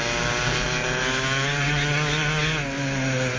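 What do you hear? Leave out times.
Go-kart engine running hard at racing speed, its pitch rising and falling over and over as the throttle is opened and closed through the corners, with a steady rush of wind over the microphone.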